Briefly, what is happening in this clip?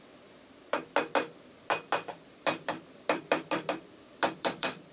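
Metal engine parts being handled by hand.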